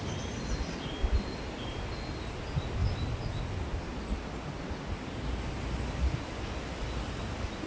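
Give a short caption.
Outdoor garden ambience: a steady hiss with a small bird chirping repeatedly in short high notes.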